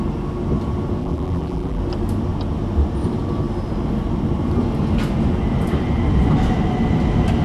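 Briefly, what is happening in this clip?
Interior of a Bombardier Class 378 electric multiple unit running between stations: a steady low rumble of wheels on rail that swells and eases a little, with a faint steady whine from the traction motors.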